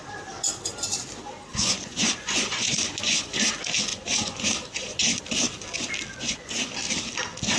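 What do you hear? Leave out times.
A hand kneading and squeezing crushed slate pencil pieces wetted with water in a bowl.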